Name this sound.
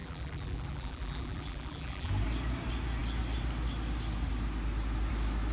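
fire truck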